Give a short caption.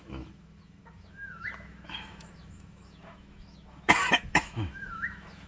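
Chickens clucking.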